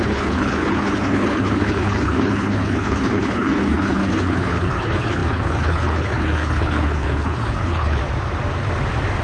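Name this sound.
ultralight aircraft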